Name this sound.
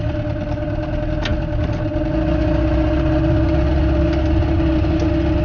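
outboard motor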